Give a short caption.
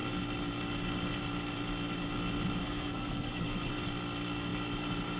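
Dafra Super 50cc moped's small engine running at a steady cruising speed, holding one even pitch throughout.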